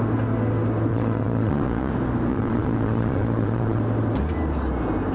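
Steady engine and road noise inside a car cruising at highway speed, a continuous low drone.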